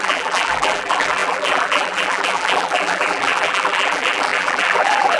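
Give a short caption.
Audience applauding: a dense, steady patter of hand claps.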